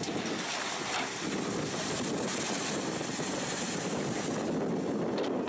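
Amphibious bus driving into the water and ploughing through it, a loud steady rush of splashing water mixed with wind buffeting the microphone.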